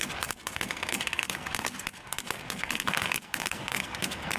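Sustained, irregular small-arms gunfire from several rifles firing blanks, sharp cracks coming several times a second and sometimes overlapping.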